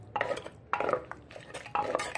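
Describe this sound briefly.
Wooden pestle pounding wet chopped tomatoes, chillies and long beans in a clay mortar, while a metal spoon scrapes and clinks against the clay as it turns the mix.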